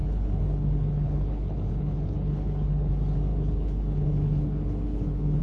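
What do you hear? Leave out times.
Interior of an MTR Kwun Tong Line Q-Train electric multiple unit slowing into a station and coming to a stop.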